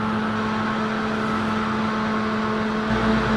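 Small square electric fan running steadily at about 2,600 RPM: a constant whir with a steady low hum. A low rumble joins in a little before the end.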